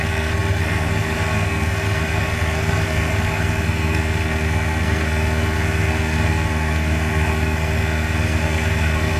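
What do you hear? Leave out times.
Propeller aircraft's engine and propeller droning steadily in level cruise flight, an even, unchanging pitch with rushing air noise over it.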